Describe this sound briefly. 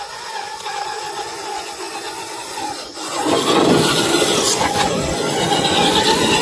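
Redcat Everest Gen7 RC crawler truck driving over creek rocks and wet ground. Its brushed electric motor and gear drivetrain whine and grind, rising and falling with the throttle.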